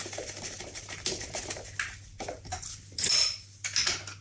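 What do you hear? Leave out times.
Hand tools working on an engine: a socket ratchet clicking in quick runs, with sharp knocks and taps of tools and parts against the engine's plastic and metal. A steady low hum runs underneath.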